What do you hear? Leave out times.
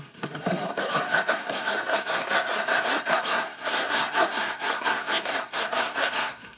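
Hand file rasping on a freshly cast aluminium part as it is cleaned up, in runs of quick back-and-forth strokes broken by short pauses.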